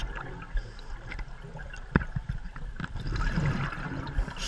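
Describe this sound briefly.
Scuba diver breathing through a regulator underwater.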